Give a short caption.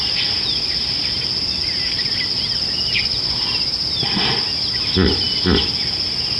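A steady high-pitched insect drone over the bush.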